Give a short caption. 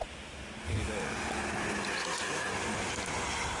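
Intercity bus driving past on a highway over steady traffic noise.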